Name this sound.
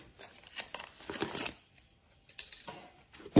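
cardboard packaging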